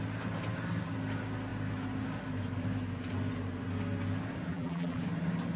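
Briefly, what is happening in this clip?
Open safari game-drive vehicle's engine running steadily with a low hum as the vehicle drives slowly along a dirt track.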